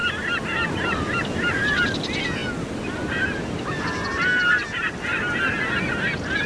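A flock of birds calling, many short cries overlapping, over a low steady rush of surf.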